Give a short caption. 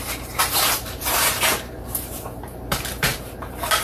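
Paper and packaging rustling as the knife's wrapping and instruction papers are handled.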